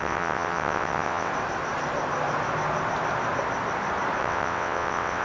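A cricket chirping steadily, about four to five chirps a second, over a constant rushing background noise.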